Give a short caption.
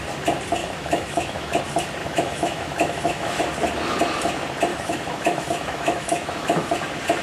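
Single-cylinder engine of a Minnie-type live-steam model traction engine running under steam, ticking over with quick, even beats.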